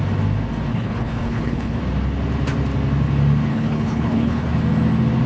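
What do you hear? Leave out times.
Train running.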